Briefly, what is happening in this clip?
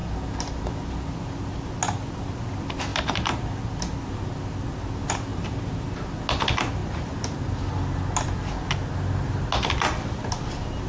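Computer mouse clicks, sparse and irregular, often in quick pairs or threes, over a faint steady hum.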